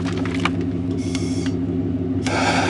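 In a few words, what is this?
gas torch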